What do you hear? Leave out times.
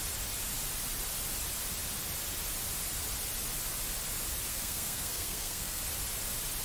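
Steady white noise: an even, unchanging hiss with no breaks.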